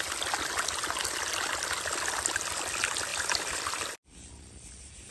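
Shallow water rushing and splashing over a low step in a muddy field channel, a steady gushing that cuts off abruptly about three and a half seconds in, leaving a much quieter background hiss.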